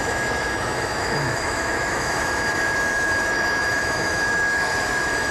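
Steady whirring of an electric blower, an even rushing noise with a constant high whine.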